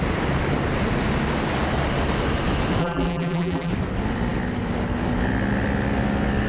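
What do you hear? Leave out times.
Motorcycle riding at speed: loud wind rushing over the microphone.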